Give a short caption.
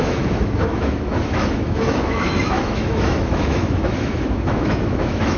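R62A subway train running over an elevated steel structure.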